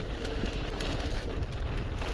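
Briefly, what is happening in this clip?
Wind buffeting a mountain-bike camera's microphone, with the bike rattling and knocking over a rough trail.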